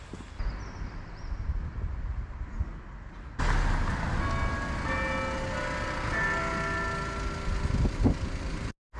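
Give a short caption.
Outdoor street ambience with a low rumble on the microphone.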